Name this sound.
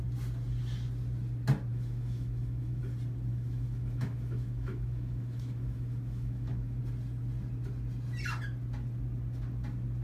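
hum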